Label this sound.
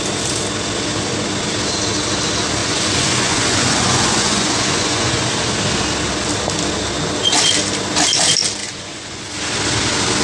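sewing machine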